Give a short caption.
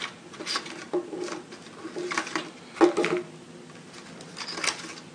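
Handling noises.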